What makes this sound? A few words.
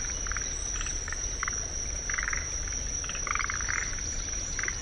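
frog chorus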